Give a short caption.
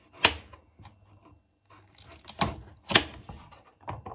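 Small kitchen knife cutting carrot on a cutting board: a handful of sharp knocks of the blade on the board.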